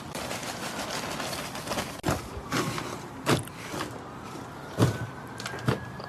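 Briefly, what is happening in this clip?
Peat-based soil being tipped out of its plastic bag and spread by hand in a hard plastic kiddie pool: a dry rustling and scraping, with several sharp knocks.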